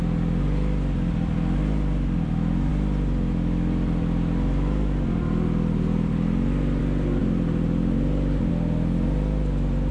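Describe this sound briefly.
Motorcycle engine running continuously under a heavy low rumble, its pitch wavering up and down.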